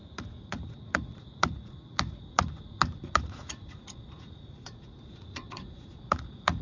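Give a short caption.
Hand ratchet clicking in irregular runs and metal tools clinking while a 14 mm brake caliper bolt is worked on.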